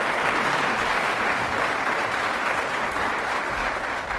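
A large audience applauding: steady clapping of many hands that fades away near the end.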